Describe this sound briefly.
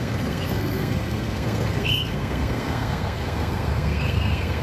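City street traffic: a steady rumble of passing vehicles and engines, with a few short high squeaks mixed in.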